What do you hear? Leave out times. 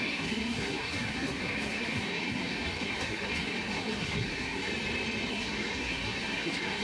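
LHB passenger coaches of an express train rolling past on the adjacent track: a steady rumble of wheels on rails with a few clacks over rail joints.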